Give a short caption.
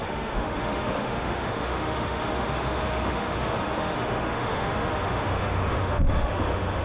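Tipper lorry's diesel engine idling steadily.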